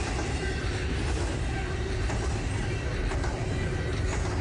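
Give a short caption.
Double-stack intermodal container train rolling past: loud steady rumble of steel wheels on rail, with a rapid clatter of clicks as wheels cross rail joints and a faint wheel squeal at times.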